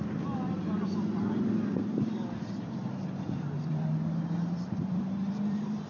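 A car engine running at low, steady revs, its hum dropping in pitch around the middle and rising again near the end, with faint voices in the background.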